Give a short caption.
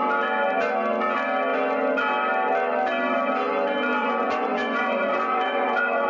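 Five church bells rung all together in a full peal, their strokes overlapping in a dense, continuous clangour of many pitches.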